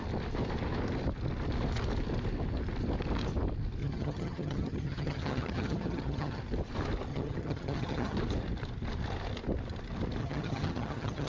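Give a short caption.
Wind buffeting the camera's microphone over the rumble and rattle of a mountain bike descending a dirt singletrack, with frequent short clicks and knocks as the tyres and frame go over roots and stones.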